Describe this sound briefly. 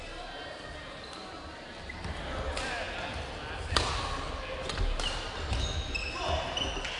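Badminton rally on a gym floor.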